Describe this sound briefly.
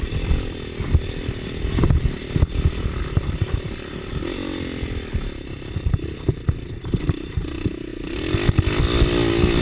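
Enduro dirt bike engine being ridden hard on a rough trail, its pitch rising and falling constantly as the throttle is worked, with low knocks and buffeting from the ride.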